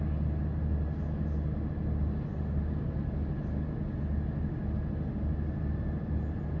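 Steady low hum with a faint, thin high-pitched whine running over it; no distinct events.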